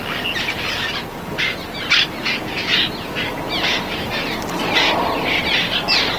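A flock of cliff swallows calling: many short, overlapping chirps, coming thicker near the end.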